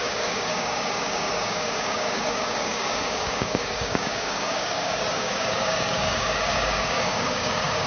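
Blow dryer running steadily on a dog's wet coat after a bath, a continuous rushing whir, with two small clicks about three and a half seconds in.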